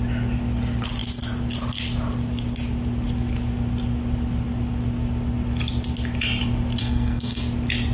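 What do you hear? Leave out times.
Cooked blue swimming crabs being cracked and picked apart by hand and eaten: scattered small crunches, cracks and clicks of shell, with chewing. A steady low electrical hum runs underneath.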